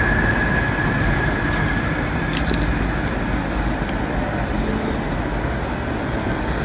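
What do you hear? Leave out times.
Stadtbahn light-rail train pulling away from the platform, its running noise and a steady high whine fading as it draws into the distance.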